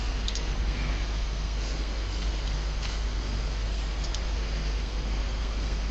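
A few faint, irregular computer mouse clicks as objects are selected and dragged, over a steady low hum.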